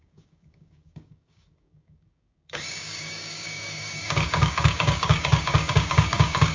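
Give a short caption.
A cordless drill-driver with a homemade impact attachment drives a wood screw into a wooden board. After a few faint handling clicks.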